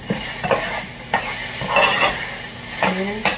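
A spoon stirring rice as it toasts in hot oil in a pan: a steady sizzle with scraping and a few sharp clicks of the spoon against the pan, the loudest near the end.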